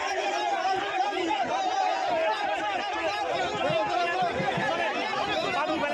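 Crowd babble: many people talking at once over one another, several voices overlapping with no single speaker standing out.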